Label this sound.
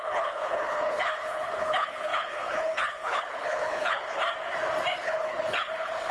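dog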